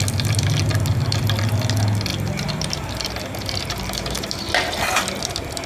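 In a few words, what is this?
pouring liquid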